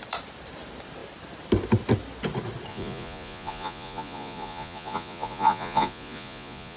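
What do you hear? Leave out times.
Glass perfume bottles and a cap being picked up and set down on a desk: a few light clicks and knocks, in small clusters.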